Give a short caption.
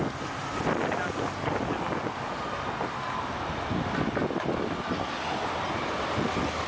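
Escort motorcycles and official cars passing close by on a street, with wind noise on the microphone.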